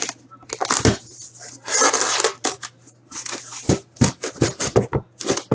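A box cutter slitting the taped seams of a cardboard case, the flaps being pulled open and shrink-wrapped card boxes slid out and set down: scratchy scrapes and tearing, with a longer tearing scrape about two seconds in and a run of light knocks in the second half.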